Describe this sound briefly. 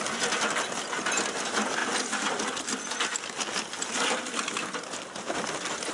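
Lump charcoal poured from a bag into a metal grill firebox, the lumps clattering against the metal and each other.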